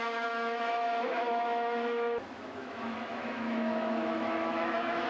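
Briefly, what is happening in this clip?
Racing car engine at high revs as it climbs a hillclimb course.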